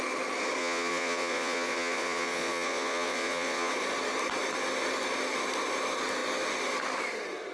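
BaByliss 3Q hair dryer's fan motor running at a steady speed with its blue cold-air button lit and stuck on, so it blows only cold air. About six and a half seconds in it is switched off and winds down with a falling whine.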